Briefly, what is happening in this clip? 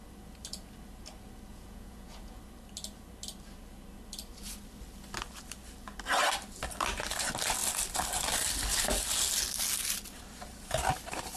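Sports-card pack wrappers being torn open and crinkled.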